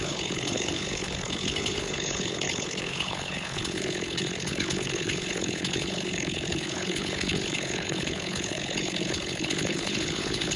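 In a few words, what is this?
chainsaw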